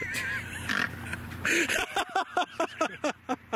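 Men laughing: a high, wavering laugh near the start, then a fast run of short 'ha-ha' pulses through the second half.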